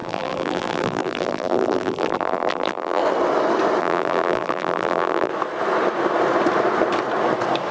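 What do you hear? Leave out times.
Skateboard wheels rolling on concrete, broken by sharp clacks of the board popping and landing. The sound cuts off abruptly several times and starts again.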